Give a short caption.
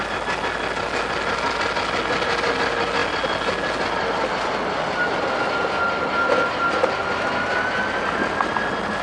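CSX diesel locomotive rolling slowly past, its wheels squealing on the rail with a steady, gently wavering high tone, slowly growing louder.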